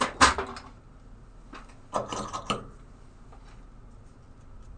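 Clinks and knocks of small hard tools and objects being handled on a workbench: a sharp clatter at the start, another cluster about two seconds in, then a few faint ticks.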